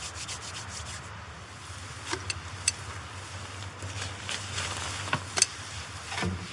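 Rustling and handling of camping gear, with a few short clicks and knocks, over a steady low background rumble.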